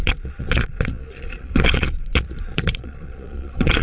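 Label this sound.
rowing boat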